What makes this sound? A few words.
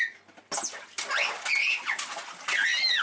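water splashing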